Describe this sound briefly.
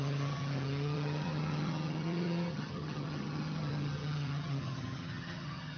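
Race car engine heard from inside the cabin, revving up steadily under acceleration.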